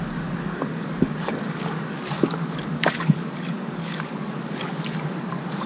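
Small rowboat on rippling water: faint water lapping at the hull, with scattered light knocks and ticks, the sharpest about two and a half seconds in.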